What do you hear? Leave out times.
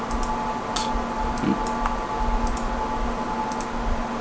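Scattered clicks of a computer mouse and keyboard, often in quick pairs, over a steady hum.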